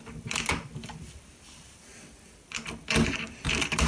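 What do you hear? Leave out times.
Plastic Lego Technic parts clicking and rattling as they are handled, snapped together and moved, including a jointed arm with a saw-blade attachment.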